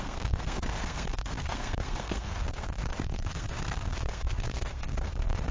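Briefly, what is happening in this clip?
Strong onshore wind buffeting the microphone in a loud, continuous low rumble, with waves breaking against the shore rocks under it.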